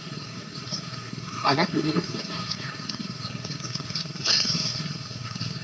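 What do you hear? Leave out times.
A long-handled hoe striking muddy ground in a rice field.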